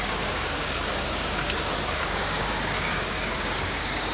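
Steady splashing and rushing of water from fountain jets and a small rock cascade pouring into a garden pond.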